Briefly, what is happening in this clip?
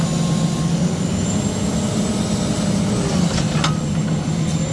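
Diesel engine of an International log truck running steadily while its knuckleboom loader works, with a hydraulic whine that slowly rises and falls as the boom moves.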